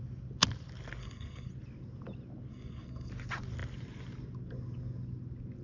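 Baitcasting reel being cast: a single sharp click about half a second in, a short hiss of line paying out, and a smaller click a few seconds later. A steady low hum runs underneath.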